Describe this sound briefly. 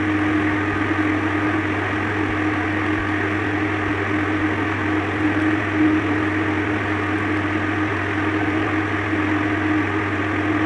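Stick (SMAW) welding arc running steadily along a seam on a large steel vessel, over a steady low hum.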